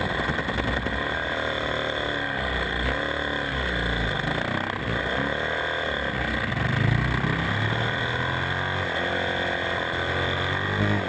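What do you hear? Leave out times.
Onboard sound of a 450 cc single-cylinder four-stroke supermoto engine being ridden hard.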